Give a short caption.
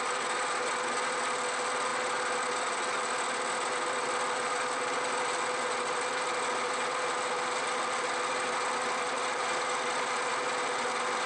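Milling machine running at medium speed with a Niagara end mill cutting across the bottom of a lead casting.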